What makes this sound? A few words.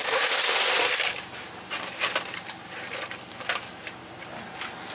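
coins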